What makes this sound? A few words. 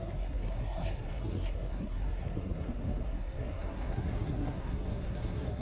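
wind noise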